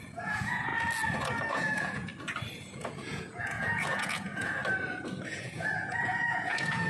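Rooster crowing three times, each a long call of about a second and a half. A few sharp clicks sound under it as a cable tie is pulled tight.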